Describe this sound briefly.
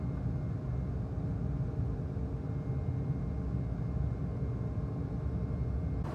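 Steady cabin noise of an Embraer E195 airliner in flight, heard inside the cabin: a low engine and airflow rumble with faint steady tones under an even rushing hiss.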